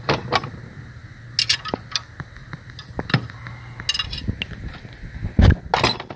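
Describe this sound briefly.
Hand tools clicking and clinking on the steel rocker arms and lash adjusters of a Detroit DD15 diesel's valve train during valve-lash setting. Scattered single metallic clicks.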